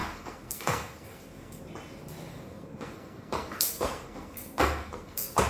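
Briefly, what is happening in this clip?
Skipping rope in use on a hard tiled floor: sharp slaps of the rope and thuds of landing feet.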